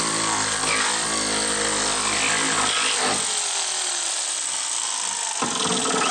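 Corded electric jigsaw running and cutting into a wooden panel, a steady sawing noise; its lower motor tone drops away about halfway through while the cutting hiss carries on.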